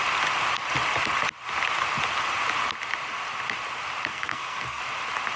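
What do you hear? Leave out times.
Heavy rain pouring onto the surface of a shallow creek: a steady hiss dotted with many sharp individual drop hits.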